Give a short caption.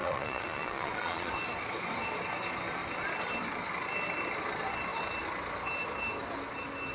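A Marcopolo coach bus running steadily as it pulls away and drives past.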